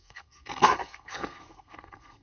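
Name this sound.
paper rustling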